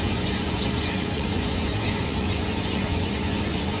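Steady low mechanical hum with a few faint steady tones above it, from running aquarium equipment.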